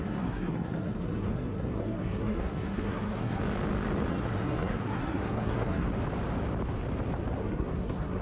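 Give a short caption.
Wind rushing steadily over the microphone at road speed, mixed with the even running of a Yamaha WR250X's single-cylinder engine at cruising speed.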